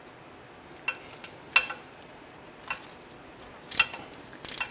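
Ratchet and 15 mm socket turning out a loosened oil drain plug: about half a dozen separate sharp metallic clicks, irregularly spaced, starting a little over half a second in.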